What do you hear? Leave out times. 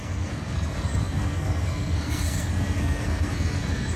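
Norfolk Southern freight train rolling past.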